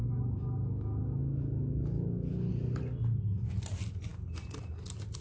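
Packaging crinkling and rustling in a run of sharp crackles as merchandise is unwrapped by hand, starting about three and a half seconds in. A steady low rumble fills the first half.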